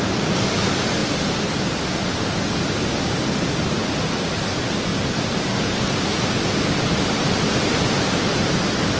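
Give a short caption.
Steady, even rush of water: light rain falling, with drops landing in a pool.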